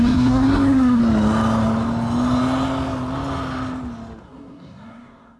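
Off-road truck's engine running as it pulls away, its pitch wavering slightly. The sound fades out steadily and ends about five and a half seconds in.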